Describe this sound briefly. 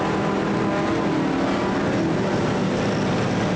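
John Deere 6950 self-propelled forage harvester running under load as it chops grass silage and blows it into a trailer, with a tractor running alongside.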